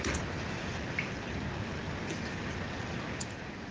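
A single sharp computer click just after the start, as when advancing a presentation slide, then faint room tone with a much fainter tick near the end.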